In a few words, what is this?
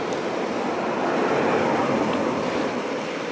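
surf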